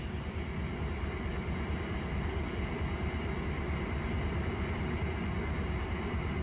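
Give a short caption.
Metrolink F59PHR diesel locomotive pushing its bilevel passenger train at low speed.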